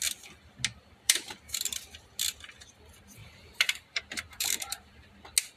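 Irregular metallic clicks and clinks of a socket wrench set, as a 10 mm socket, an extension and a ratchet are fitted together and handled.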